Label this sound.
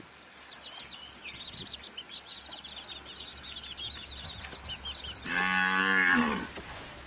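mortar and pestle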